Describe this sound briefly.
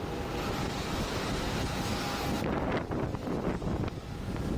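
Wind buffeting the microphone over the steady rumble of an airport apron.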